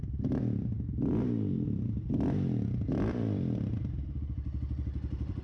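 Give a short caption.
Apollo Thunder 300 dirt bike's air-cooled 300cc engine in a rev test.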